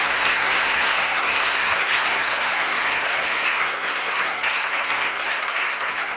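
A large audience applauding: dense, loud, steady clapping of many hands, easing off slightly near the end.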